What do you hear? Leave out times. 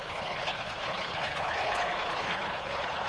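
John Deere 2038R compact tractor working its front loader, the engine running under load with a whining tone that rises and falls in pitch.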